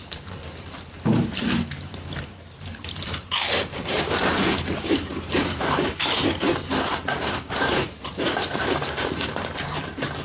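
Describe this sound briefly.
Crisp papad (fried lentil wafer) being bitten and chewed by two people: many irregular crunches.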